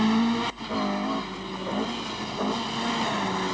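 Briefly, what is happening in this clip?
Rally car engine revving hard, its pitch climbing and falling again and again through gear changes and lifts off the throttle.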